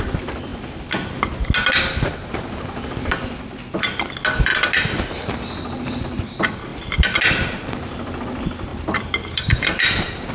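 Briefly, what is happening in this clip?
Irregular metal clicks and clinks as a John Deere 4WD tractor's front wheel hub is turned with a socket bar on a wheel stud, rotating the hub gears to spread fresh oil inside.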